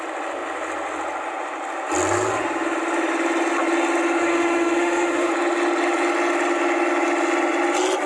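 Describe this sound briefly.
New Holland 8060 combine harvester running close by as it harvests rice: a steady mechanical clatter and hum from its engine and working parts.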